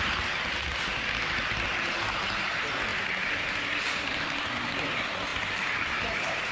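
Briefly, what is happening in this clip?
Running noise of an HO scale model train on KATO Unitrack, heard from a camera riding on it.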